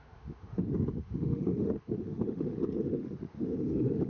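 Wind buffeting a small clip-on microphone: a loud low rumble in gusts, dropping out briefly several times.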